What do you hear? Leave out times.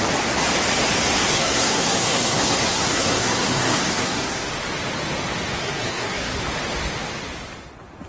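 Waterfall rushing.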